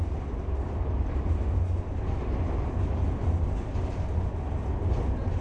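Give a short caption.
Interior of a Ganz KCSV6 tram under way: a steady, deep rumble of the running tram.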